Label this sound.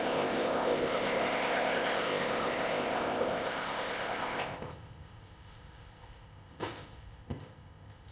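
gas torch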